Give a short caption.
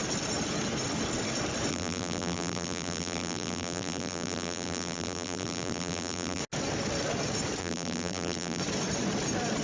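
Small Yanmar marine diesel engine running steadily.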